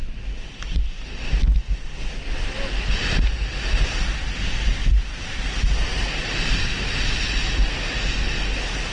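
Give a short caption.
Skis hissing through deep powder snow on a fast descent, with wind rushing over the microphone and several low thumps as the skis ride over bumps.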